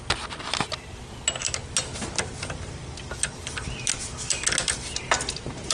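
Sharp, irregular metal clicks and clinks from hand work at a metal lathe, as a part is set up in the lathe's three-jaw chuck; a dozen or so separate taps, the loudest about one and a half seconds in and around three and a half to four and a half seconds in.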